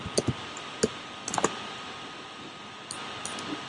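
Typing on a computer keyboard: sharp, irregular keystroke clicks in small bunches, over a faint steady hiss.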